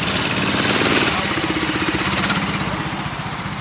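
Go-kart engines idling with a steady low pulsing note. A second, higher engine note joins about a second in and lasts about a second and a half.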